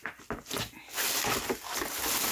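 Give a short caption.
A hard plastic shelf knocking and clicking against its plastic poles as it is fitted and pressed down by hand, with stretches of crinkling plastic wrap in between.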